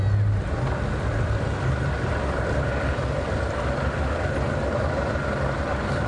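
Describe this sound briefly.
Outboard motor of a pontoon boat running at low speed as the boat pulls away, a steady low engine rumble.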